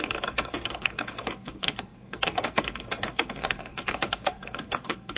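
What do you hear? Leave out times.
Fast, steady typing at about 65 words a minute on a 1988 Cherry G80-1000HAD mechanical keyboard with linear Cherry MX Black switches and thick ABS doubleshot keycaps: a dense run of keystrokes and key bottoming-out clacks.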